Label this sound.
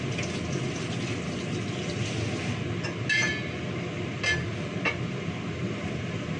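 dishes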